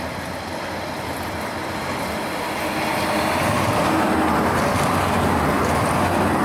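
Vehicle noise: a steady low hum and rushing that grows louder about three seconds in and then holds loud.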